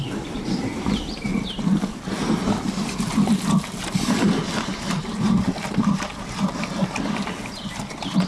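Pigs grunting as they feed at a trough, short low grunts coming several times a second.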